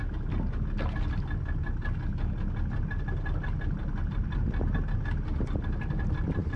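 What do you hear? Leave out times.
A boat's engine idling steadily, with small ticks and knocks throughout.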